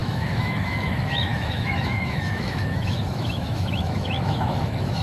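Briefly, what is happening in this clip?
A cow tearing and chewing cut napier grass over a steady low rumble.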